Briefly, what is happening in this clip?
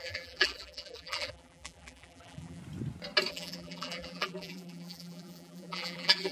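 Miniature hand-pump model being worked by hand, its handle clicking and knocking in irregular strokes.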